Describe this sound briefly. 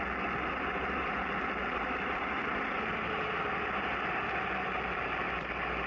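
Steady, loud rushing of wind and road noise on a camera moving downhill at about 25 to 35 km/h, with no distinct events.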